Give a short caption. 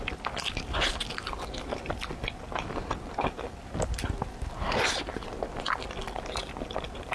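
Close-miked biting and chewing of a crusty European-style bread loaf filled with taro paste and mochi, with dense, irregular crackling of the crust as it is torn and bitten.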